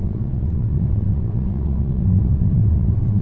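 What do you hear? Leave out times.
Steady low rumble of a car driving at highway speed over a concrete bridge deck, heard from inside the car: tyre and engine noise.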